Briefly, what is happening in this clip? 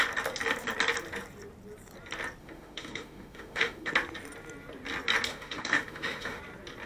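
A round plastic cat toy clicking and rattling irregularly as a cat paws at it.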